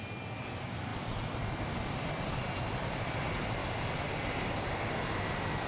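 McDonnell Douglas C-17 Globemaster III's four turbofan engines running steadily as the aircraft rolls forward during a combat offload: a steady rush of jet noise with a faint high whine. The rush thins out near the end.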